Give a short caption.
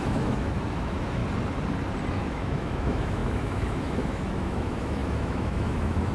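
Heavy vehicle engines and expressway traffic noise.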